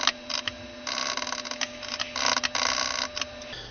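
Computer keyboard keys pressed in a series of short clicks, some in quick runs, as a boot menu is stepped through with the keys.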